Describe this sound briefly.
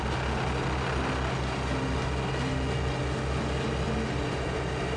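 Heavy diesel machine engine running.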